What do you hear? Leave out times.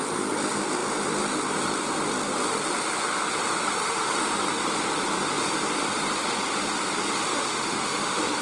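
Bombardier Q300 (Dash 8-300) turboprop's Pratt & Whitney PW123 engines and propellers running at low power on the ground: a steady propeller drone with a high turbine whine.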